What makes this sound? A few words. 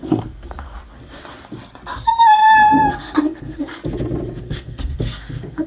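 dog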